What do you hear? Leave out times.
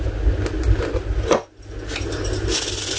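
Workshop clatter as wooden hatch parts and plastic bar clamps are handled and tightened on a wooden bench: many irregular knocks, clicks and clinks.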